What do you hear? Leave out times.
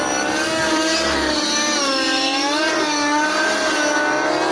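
JR Vibe 50 nitro RC helicopter in 3D aerobatic flight: its O.S. MAX-55HZ two-stroke glow engine and rotor whine, the pitch rising and falling without a break as the rotor is loaded and unloaded through the manoeuvres.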